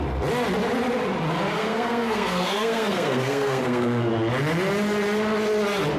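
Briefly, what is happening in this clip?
World Rally Car engines revving hard, the pitch climbing and dropping again and again as the cars accelerate and slow through the stage.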